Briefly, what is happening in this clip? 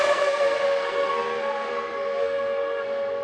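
Ferrari Formula 1 car's V8 engine running at a steady high idle, with a few light throttle blips.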